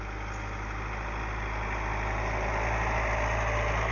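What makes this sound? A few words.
truck engine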